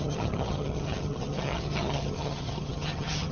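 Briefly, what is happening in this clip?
Hands and a soapy sponge rubbing over a rubber scooter tyre's tread in quick repeated strokes, a steady scratchy scrubbing. This is a soapy-water leak check on a freshly plugged tubeless tyre.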